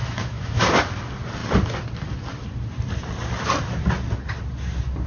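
Paper towels rustling and crinkling in short, irregular bouts as a cat pulls and paws at them, loudest about half a second in, over a faint low hum.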